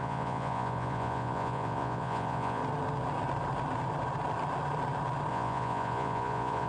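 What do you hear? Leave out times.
Vehicle engine and road noise heard from on board while driving at a steady pace, the engine note holding a steady low pitch.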